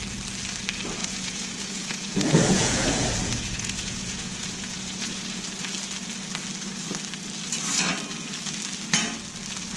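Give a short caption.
Chorizo sizzling on a hot Blackstone flat-top griddle.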